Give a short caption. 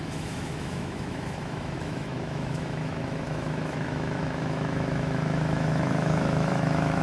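A steady, low mechanical hum, like a nearby engine running, over a wash of outdoor noise.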